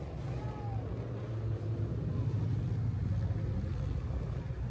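Engines of a pack of motorcycles and maxi-scooters running together as they ride along a road, a steady low rumble.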